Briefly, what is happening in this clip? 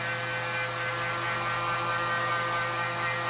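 Handheld electric heat gun running steadily, its fan motor humming under a rush of hot air, drying wet paint on a wooden box lid.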